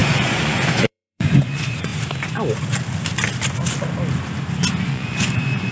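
A steady low hum with faint distant voices and a few light clicks; the sound drops out briefly about half a second in.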